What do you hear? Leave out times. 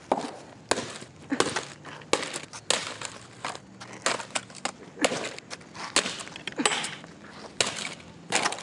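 Stones thrown at a white plastic MacBook laptop on a chair, hitting it over and over.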